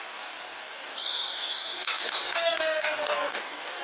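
Open-air sound at a football match: a steady noise haze, then a high, steady whistle tone about a second in that lasts over a second. It is followed by a quick run of sharp claps, about four a second, mixed with players' shouts.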